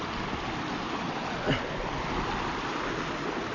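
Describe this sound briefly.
Mountain creek rushing steadily over rocks in a small rapid, a continuous splashing wash of water.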